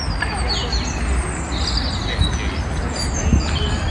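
Several small birds chirping and singing, many short high calls scattered throughout, over a steady low rumble.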